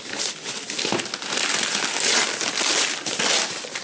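Packaging crinkling and rustling as a parcel is unwrapped: a string of crinkles, the loudest a little past two seconds and about three and a half seconds in, with one sharp click about a second in.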